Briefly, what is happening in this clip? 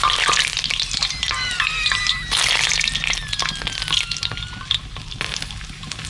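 A black scorpion sizzling in hot oil in a wok.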